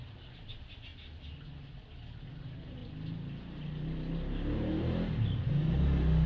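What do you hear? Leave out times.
A motor vehicle passing by.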